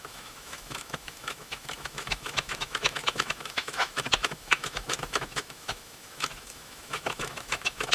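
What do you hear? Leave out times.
Hand ratchet clicking in long rapid runs as a 10 mm bolt on a power steering line bracket is backed out, with a few single knocks of the tool on metal between the runs.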